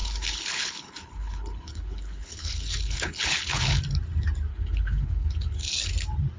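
Plastic packaging crinkling in the hands in three short bursts, over a low rumble of handling noise.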